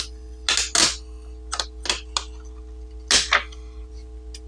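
Thin adhesive plastic overlay film being peeled off a phone's inner plastic housing: a scatter of short crackles and ticks, the loudest about three seconds in.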